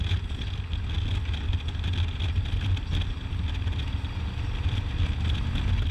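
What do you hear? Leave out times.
A Harley-Davidson Road Glide's V-twin engine running at a steady road speed, with wind rushing over the microphone.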